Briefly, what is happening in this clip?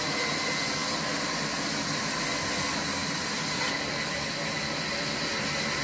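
Electric-motor-driven vertical band saw running steadily while a wooden plank is fed through the blade. It makes a continuous mechanical whine with a strong high hiss of the blade cutting timber, and the hiss shifts in strength a couple of times as the cut goes on.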